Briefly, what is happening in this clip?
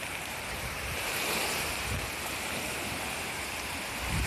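Small waves breaking and washing up on the shore.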